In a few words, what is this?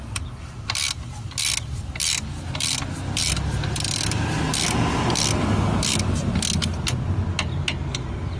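ratchet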